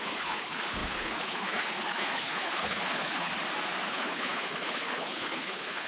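Steady rush of a shallow stream running over stones, with a soft low thump about a second in.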